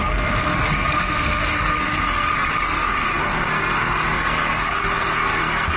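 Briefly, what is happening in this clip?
Go-kart engines running, with a wavering engine whine over steady noise.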